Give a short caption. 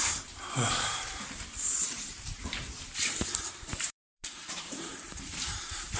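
A person's footsteps and hard breathing while walking up a long, sloping tunnel, with irregular short steps and scuffs throughout.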